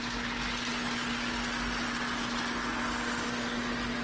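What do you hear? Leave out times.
HO scale model locomotives running on a layout, a steady mechanical running noise.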